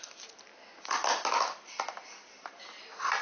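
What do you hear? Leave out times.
Clear glitter slime squished and squeezed by hand, giving short crackling squishes and pops: about five bursts.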